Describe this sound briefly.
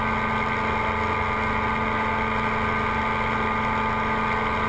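Ultralight trike's engine running at a steady cruise in flight, an unchanging drone, with wind buffeting the wing-mounted microphone.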